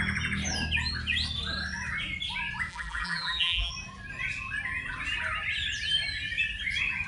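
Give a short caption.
Many caged white-rumped shamas singing at once: a dense, overlapping chorus of loud whistles, rapid trills and harsh notes.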